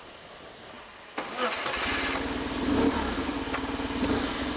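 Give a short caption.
BMW R1100GS flat-twin boxer motorcycle engine being started: after a click.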